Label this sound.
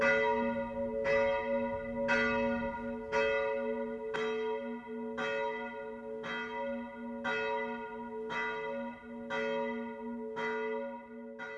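church bell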